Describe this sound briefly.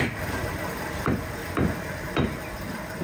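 Butcher's cleaver chopping goat meat on a wooden chopping block.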